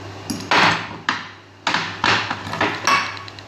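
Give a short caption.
Metal spoon clinking against a glass spice jar and glass mixing bowl while black pepper is spooned onto raw chicken.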